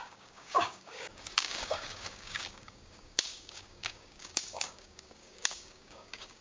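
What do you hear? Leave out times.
Dry leaves and twigs crackling and snapping as they are handled and dropped onto the ground, a run of irregular sharp clicks.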